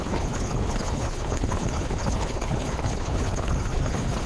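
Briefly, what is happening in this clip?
Police patrol helicopter in flight, heard from on board: a steady rotor and engine noise that holds even throughout.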